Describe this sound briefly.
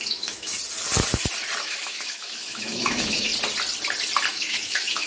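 Whole boiled eggs sizzling and spattering in hot mustard oil in an aluminium kadhai: a dense, steady crackle full of sharp little pops.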